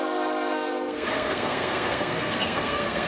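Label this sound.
freight train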